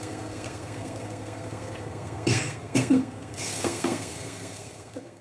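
A person coughs in several short, sudden fits about a second apart, over a steady low hum.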